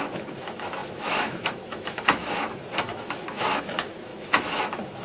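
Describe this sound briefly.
Sewer inspection camera's push cable being pulled back out of the drain line: continuous irregular rubbing and scraping with frequent short clicks and knocks.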